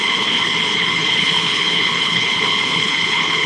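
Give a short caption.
F-15E Strike Eagle jet engines running at idle: a steady high-pitched turbine whine over a rushing hiss.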